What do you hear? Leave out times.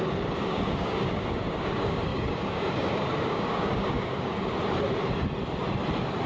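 A passenger train running through the station at speed without stopping, its coaches rumbling and clattering over the rails.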